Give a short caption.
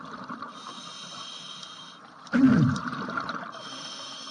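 Scuba diver breathing through a regulator underwater.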